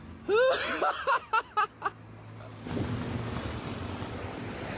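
A short voice call near the start, then a motor scooter's engine running steadily as it comes along the road, with wind rumbling on the microphone.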